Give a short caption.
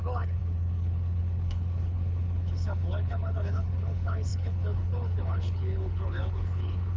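Steady low drone of a Volkswagen Kombi's engine heard from inside the cab while driving, with a voice over it.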